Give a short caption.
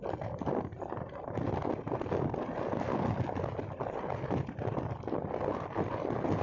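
Road and wind noise from a vehicle driving along an asphalt highway: a continuous low rumble with an uneven, rapid fluttering, as if wind were buffeting the microphone.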